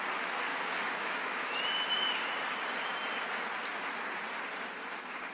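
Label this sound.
audience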